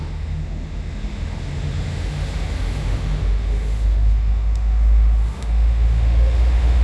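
Riding a motorbike through light city traffic: a steady low wind-and-road rumble that dips briefly about five and a half seconds in.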